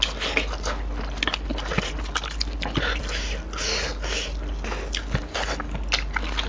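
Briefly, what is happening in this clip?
Close-up eating sounds of two people biting and chewing beef curry with bamboo shoot and rice, eaten by hand: many irregular short wet clicks and smacks over a steady low hum.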